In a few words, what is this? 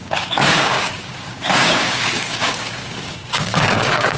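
dry leaves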